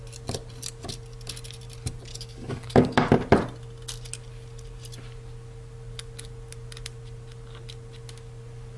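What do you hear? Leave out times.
Small sharp metal clicks and taps of a Phillips screwdriver working tiny washered screws out of an iPhone 4S's metal frame, with the loose screws and washers set down on a wooden bench.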